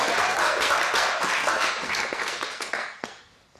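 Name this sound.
applause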